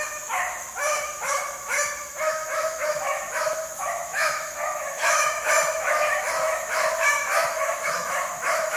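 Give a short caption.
A pack of beagles baying on a rabbit's trail, many overlapping rapid bawls and barks.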